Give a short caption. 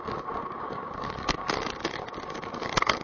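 Gravity bike coasting fast down an asphalt road: continuous tyre and wind rush with a steady whine.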